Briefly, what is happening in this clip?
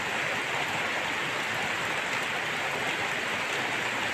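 Heavy rain falling steadily on trees, a straw stack and a wet dirt yard, an even hiss.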